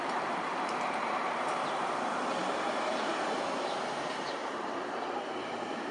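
Twin turbofan engines of an FDA Embraer regional jet climbing out after takeoff: a steady, even jet rush that swells slightly and then eases off a little near the end.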